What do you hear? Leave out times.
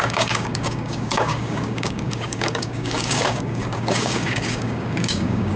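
Cardboard trading-card box being opened and handled by hand.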